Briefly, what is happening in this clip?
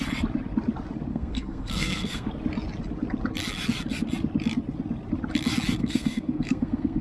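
Small skiff's outboard motor running steadily while trolling.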